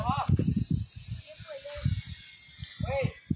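A person's voice in short snatches, at the start and again about two and a half seconds in, with soft low thumps and a faint hiss in between.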